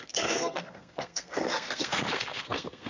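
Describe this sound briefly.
Close-miked slurping and crunchy chewing of strips of spicy cold duck intestine: many sharp wet clicks.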